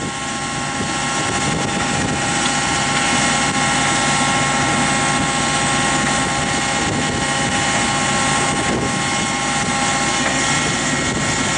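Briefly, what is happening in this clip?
John Deere 135G excavator's diesel engine running steadily under load, with a steady high hydraulic whine, as it lifts a fiberglass pool shell.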